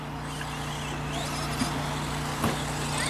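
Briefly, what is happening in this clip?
Radio-controlled stadium trucks racing on a dirt track: thin motor whines rising and falling over a steady low hum.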